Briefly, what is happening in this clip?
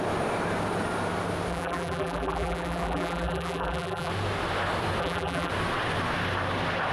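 Airbus A350-900 jet engines and rollout noise as the airliner decelerates on the runway after touchdown.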